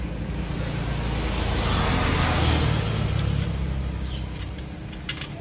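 A road vehicle passing by, its engine and tyre noise swelling to a peak about halfway through and fading away. A few sharp metal clinks come near the end.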